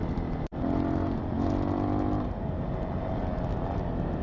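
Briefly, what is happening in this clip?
Dirt bike engine running while being ridden, its revs repeatedly rising and falling with the throttle, over a steady low wind rumble on the microphone.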